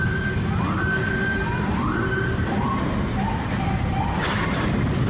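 A siren rings out in repeated rising whoops, about one a second, over a steady rail rumble. Its pitch drops lower through the second half. About three-quarters of the way in, the clatter of an approaching R46 subway train's wheels on the elevated track breaks in.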